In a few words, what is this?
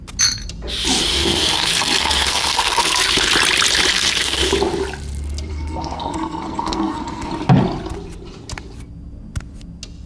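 water tap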